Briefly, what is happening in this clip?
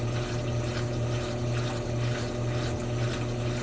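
Electrolux Essential Care LES11 11 kg top-loading washing machine running with its tub turning.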